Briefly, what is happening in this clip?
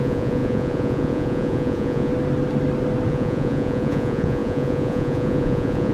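Steady background hum with one constant tone, like a fan or electrical appliance running.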